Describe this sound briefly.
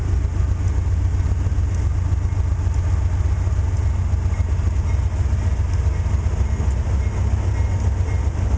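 Diesel freight locomotives passing close by, their engines giving a steady, heavy low rumble.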